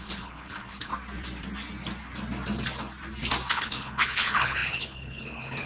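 Dry leaf litter crackling and rustling as a long-tailed macaque walks and forages through it, the crackles thickest about three and a half to four and a half seconds in, over a steady high insect drone. A thin, high whistling tone, falling slightly, sounds in the last second or so.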